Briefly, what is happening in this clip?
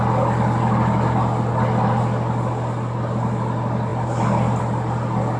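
Steady low hum with an even hiss from a running ventilation fan.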